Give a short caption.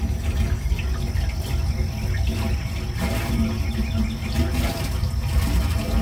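Water poured from a bucket into the top of a vertical PVC pipe, running and splashing down inside it as a gravity-fed poultry-nipple waterer is filled for a leak test.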